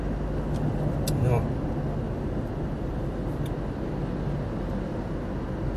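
Steady low drone of a car's engine and tyres heard from inside the cabin while driving at highway speed, with two faint clicks about a second in.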